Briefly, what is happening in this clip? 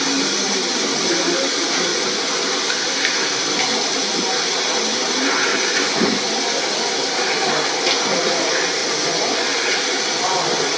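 Steady hiss, even and unbroken, with a few faint clicks.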